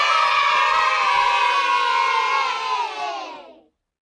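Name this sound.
children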